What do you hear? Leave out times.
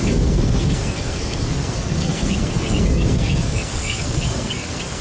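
Outdoor nature ambience: birds chirping in quick repeated runs over a steady hiss.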